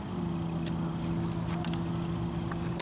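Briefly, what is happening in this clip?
A handful of sharp pops and knocks from a softball being fielded and thrown, the ball smacking into a leather glove.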